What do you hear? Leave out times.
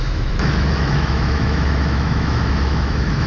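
Steady low rumble of a fishing boat's engine.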